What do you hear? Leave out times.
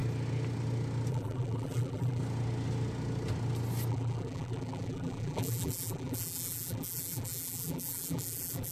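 Airbrush spraying metallic lacquer.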